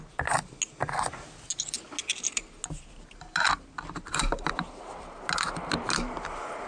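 Brass .308 Win cartridges being pressed one by one into an Anschütz 1782 steel box magazine: an uneven series of sharp metallic clicks and clinks as each round is seated.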